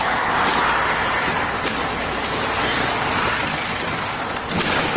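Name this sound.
vehicle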